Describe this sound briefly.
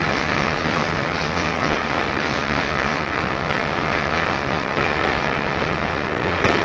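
Electric multiple-unit passenger trains running over station pointwork, their wheels clacking over the rail joints.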